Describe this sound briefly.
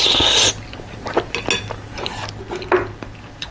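Close-miked eating sounds of a person chewing curry rice: steady wet chewing with many small mouth clicks.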